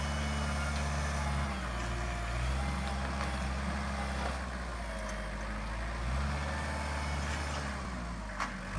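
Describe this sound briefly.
Kubota compact diesel tractor engine running under load as its front-end loader digs and pushes dirt; the engine note sags and recovers several times when the bucket bites.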